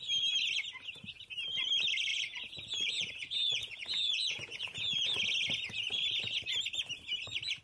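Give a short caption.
A crowd of young domestic chicks peeping continuously, many high, short calls overlapping into a dense chorus.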